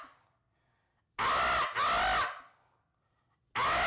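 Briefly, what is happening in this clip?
A man imitating a house crow's caw with his voice.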